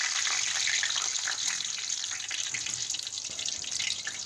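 Curry leaves sizzling and crackling in hot oil, a dense hiss of fine pops that slowly dies down toward the end as the leaves fry crisp.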